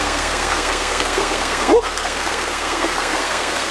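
Small mountain stream running over rocky cascades and little waterfalls, a steady wash of water.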